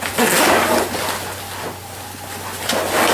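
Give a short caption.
A zipper being drawn along a nylon tactical backpack and the fabric rustling as a pouch is opened and handled, in two drawn-out rasping swells with a few small clicks of buckles and pulls.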